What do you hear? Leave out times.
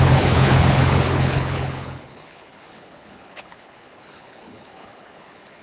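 Moving boat.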